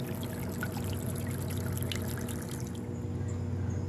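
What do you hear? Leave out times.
Remote-controlled duck decoy's twin propellers churning and spattering pool water over a steady electric-motor hum.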